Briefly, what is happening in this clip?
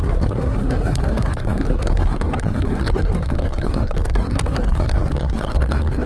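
Tyres running on a loose gravel road at about 60 km/h, heard from inside the car's cabin: a steady, loud rumble with small stones constantly ticking and pinging against the car.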